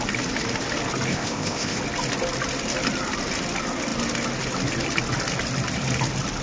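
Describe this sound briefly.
Running water, a steady, unbroken rush.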